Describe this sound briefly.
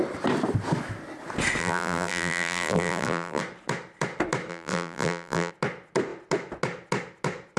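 Mallet knocking laminate floor planks to drive their snap-together joint closed.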